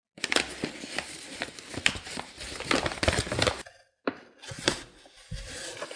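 A paper flour bag being handled, crinkling and rustling. Near the end, a scoop digs into the flour.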